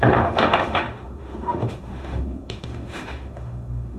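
Tarot cards being handled on a table: a quick run of soft slaps and rustles in the first second, then a few lighter taps and rustles.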